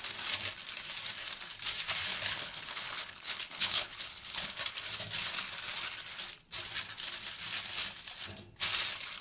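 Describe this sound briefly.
Sheet of baking parchment rustling and crinkling loudly as it is handled and spread over a wire oven rack.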